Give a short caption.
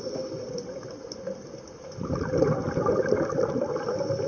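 Scuba diver's exhaled breath bubbling out of the regulator, heard underwater.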